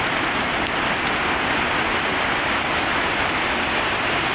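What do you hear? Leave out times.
Whitewater rapids rushing over rocks: a steady, unbroken noise of fast-flowing river water.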